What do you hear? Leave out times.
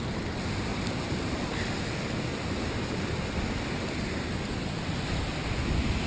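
Girlevik waterfall's steady, even rushing roar, with no breaks.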